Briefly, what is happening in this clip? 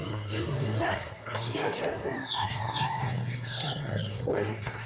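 Chickens clucking, with many short, high, falling chirps repeating throughout. A few sharp knocks and splashes from the motorcycle washing come through.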